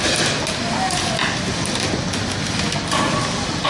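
Scattered small clicks and scrapes of handling, with a sharp click about one and a half seconds in and a louder one near the end, over a low steady hum.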